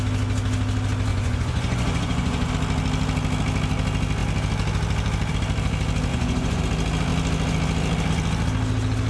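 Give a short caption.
Tractor engine running steadily under work.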